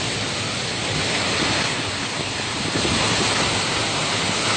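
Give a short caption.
Steady rushing noise of heavy rain and floodwater.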